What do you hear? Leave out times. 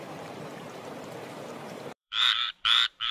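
A steady hiss.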